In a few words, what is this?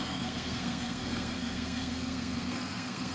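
diesel engine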